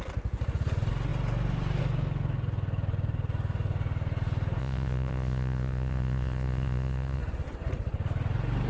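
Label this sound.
motorcycle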